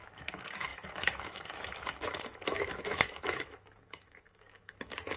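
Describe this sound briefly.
Long metal spoon stirring whipped coffee foam down into iced milk in a tall glass, rattling and clinking against the glass and ice cubes in quick irregular clicks.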